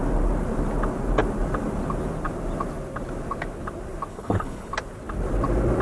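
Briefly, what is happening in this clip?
Car road and engine noise heard from inside the car, dropping as the car slows to turn.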